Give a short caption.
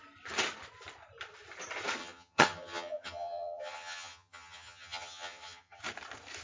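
Stiff brown cement-sack paper being torn, handled and rubbed onto a wooden frame in irregular rustling, scraping strokes.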